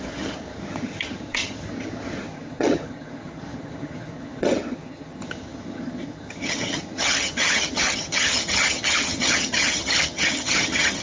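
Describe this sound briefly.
A few sharp knocks while a wooden hand-drill spindle is set into the notch of the hearth board.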